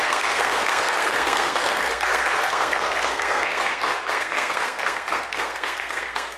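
Congregation applauding, a dense clapping that begins to thin out and fade over the last couple of seconds.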